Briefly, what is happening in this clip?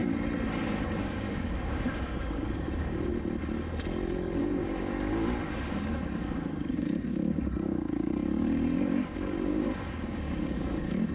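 Kawasaki KX250XC single-cylinder dirt bike engine revving hard while racing on a motocross track, its pitch rising and falling again and again through the throttle and gear changes, with wind rumbling on the microphone.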